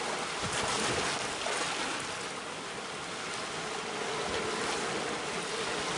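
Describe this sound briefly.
Ocean surf washing ashore.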